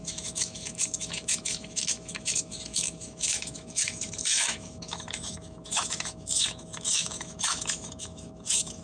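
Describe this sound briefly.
Paper being torn by hand into small pieces: an irregular series of short rips and crinkles.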